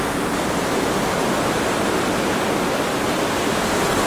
Soundscapes > Nature
Mediterranean sea waves crashing onto shore
Mediterranean sea waves crashing onto the shore.
crashing, shore, waves